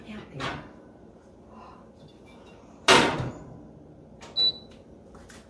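Countertop toaster oven handled as a pan of biscuits comes out: small metal knocks of the pan sliding off the rack, then the oven door shutting with one loud, sharp clack about two and a half seconds in, followed a moment later by a short click with a brief high tone.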